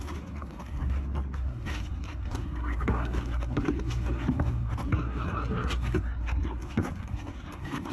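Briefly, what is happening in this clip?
Sounds of a pickup basketball game on an asphalt court: a basketball bouncing, sharp knocks and running footsteps, and players' voices calling out, too indistinct to make out.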